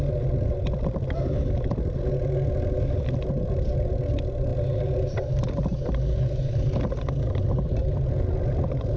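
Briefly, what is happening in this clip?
Wind buffeting the microphone of a camera riding along on a moving bicycle: a loud, steady rumble with scattered clicks and rattles.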